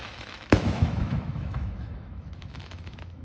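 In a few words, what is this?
fireworks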